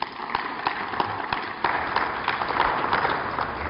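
A roomful of people applauding: dense, continuous clapping that swells towards the middle and thins out near the end.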